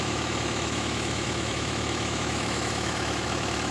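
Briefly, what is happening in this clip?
Tractor engine running steadily while it drives the hydraulics that unfold the boom arms of a Parlayan 3000-litre trailed field sprayer.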